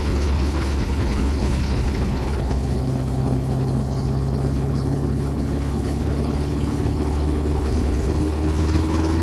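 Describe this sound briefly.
Ford GT40's straight-piped V8 exhaust, loud, pulling at a steady engine speed while driving.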